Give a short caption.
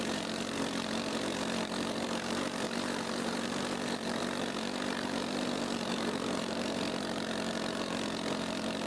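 Arctic Cat 250 ATV engine running at a steady speed under the load of towing two snowboarders on ropes.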